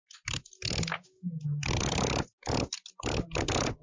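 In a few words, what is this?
hand tools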